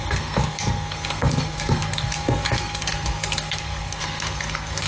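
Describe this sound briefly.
Pasta frying in a non-stick pan, crackling and popping faintly in the oil.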